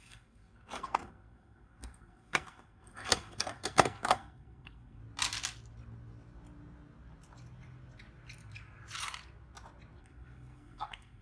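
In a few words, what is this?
plastic container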